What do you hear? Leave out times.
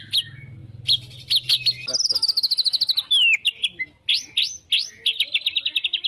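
White-rumped shama singing: long runs of rapid, sharply repeated notes like a rattle, broken by a couple of sweeping whistled phrases.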